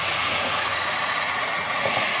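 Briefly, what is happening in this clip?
Handheld torch flame hissing steadily.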